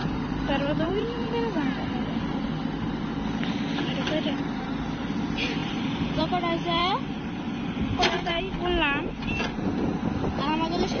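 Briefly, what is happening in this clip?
Diesel engines of a JCB 3DX backhoe loader and a tractor running steadily while the backhoe digs mud.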